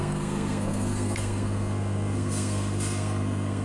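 Steady low electric hum of the laser engraving machine's fans and pumps left running after the job, with a faint tick about one and a half seconds in.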